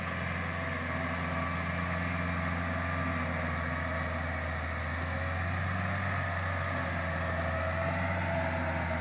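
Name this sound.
tractor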